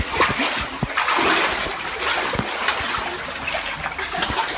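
Shallow seawater splashing and lapping among rocks in a narrow passage, with a few scattered short knocks.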